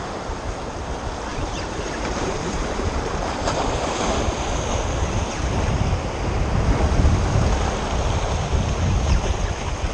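Wind buffeting the microphone over the steady wash of waves on open water.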